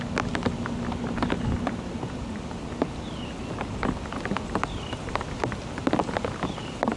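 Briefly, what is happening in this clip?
Steady rain, with many separate sharp drops tapping close by over a soft hiss.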